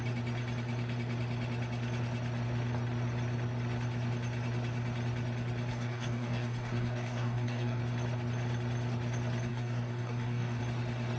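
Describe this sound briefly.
Electric-motor-driven metal lathe running with a steady low hum.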